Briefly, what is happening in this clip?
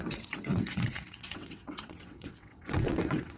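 A ring of keys with a Jeep key and remote fob jangling in the hand, with a run of sharp clicks and knocks.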